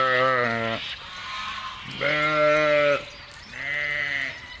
Feeding Time, Littlehampton, South Australia - Feeding Time - Suffolk Sheep
Suffolk sheep being fed on lucerne hay. The squawking birds in the background are Sulphur Crested Cockatoos. (other birds include plover, magpie, currawong, various parrots and the neighbours chickens)
Recorded with Rode NT4 (in a Rode Blimp) straight into a Sound Devices 702. No post production other than trimming and volume envelope.